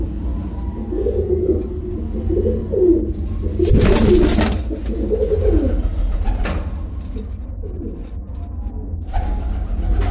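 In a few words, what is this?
pigeon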